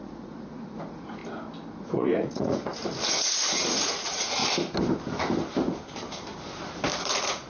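Low room hum, then from about one and a half seconds in short, wordless vocal sounds and a loud breathy hiss in the middle, with a few more short bursts near the end.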